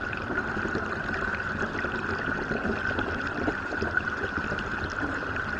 Recorded with a pair of JrF D-Series hydrophones into a Marantz PMD661
CO, USA, 2 January 2016, ~09:00